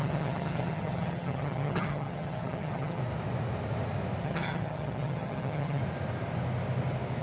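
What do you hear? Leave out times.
Column of tracked self-propelled howitzers driving past.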